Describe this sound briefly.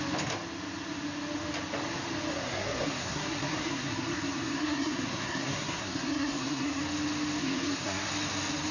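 Komatsu PC200 hydraulic excavator working soil, its diesel engine running steadily under load with a constant hum.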